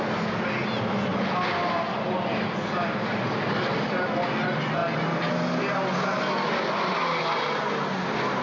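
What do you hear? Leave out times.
A pack of saloon stock cars racing together, many engines revving up and down at once in a steady, loud blend.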